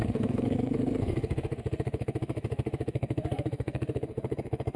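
Dirt bike engine running steadily under part throttle, then the throttle closes about one and a half seconds in and it drops to a slow, even low-rpm beat.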